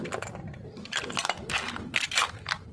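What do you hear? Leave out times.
Metal ladle clinking and scraping in a metal cooking pot while cooked crabs are scooped into a ceramic bowl: an irregular string of sharp clinks and clatters of ladle on pot and crab shells.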